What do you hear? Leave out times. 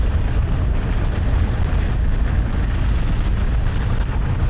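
Wind buffeting the microphone: a loud, steady, low rumble with a noisy hiss over it.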